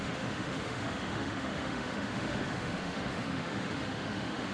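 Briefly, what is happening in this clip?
Strong wind buffeting the microphone over rough harbour water, with waves breaking against a rock seawall.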